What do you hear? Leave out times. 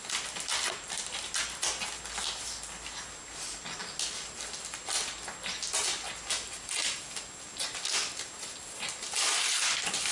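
Small long-haired puppy tearing and chewing magazine paper: irregular crisp rips and crinkling rustles in quick clusters, with short pauses between spells.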